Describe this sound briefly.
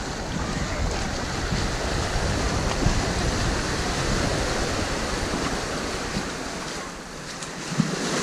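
Small waves washing up and running back on a sandy beach, the wash swelling and ebbing.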